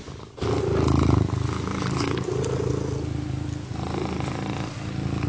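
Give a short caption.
Ginger kitten purring.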